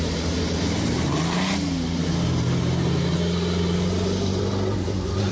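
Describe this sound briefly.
Off-road prototype buggy engines running hard and revving up and down as they ford a shallow river, over a hiss of churned water.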